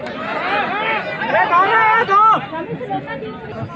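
Many high voices shouting at once, over a steady background of crowd chatter; the shouting is loudest between about half a second and two and a half seconds in, then falls back to the murmur.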